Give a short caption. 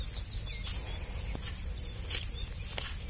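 Outdoor rural ambience.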